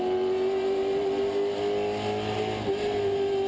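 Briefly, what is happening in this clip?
Limited Late Model race car's V8 engine at racing speed, heard from inside the cockpit.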